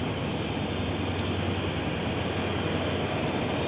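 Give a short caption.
New Jersey Transit commuter train approaching along the tracks, its rumble growing steadily louder.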